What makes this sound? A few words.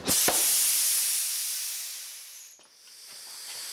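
tire bead explosion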